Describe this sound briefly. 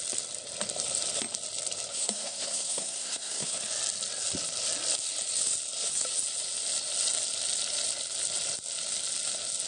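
Sliced tomatoes sizzling and crackling in hot oil with sautéed onions, garlic and green chillies in a clay pot, stirred now and then.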